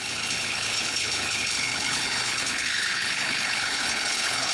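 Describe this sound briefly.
Reciprocating saw cutting through a square galvanized steel trailer tongue.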